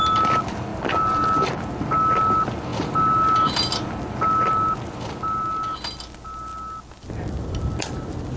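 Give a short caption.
A vehicle backup alarm beeping.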